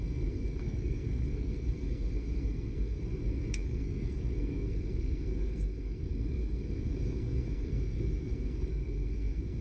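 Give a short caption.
Boeing 737 on final approach, heard from inside the cabin at a window seat: a steady low rumble of the engines and airflow.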